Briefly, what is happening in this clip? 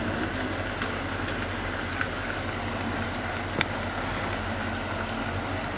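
Chicken and diced onion sizzling steadily as they fry in a pot. Sharp clicks now and then as wooden chopsticks stirring them knock against the pot.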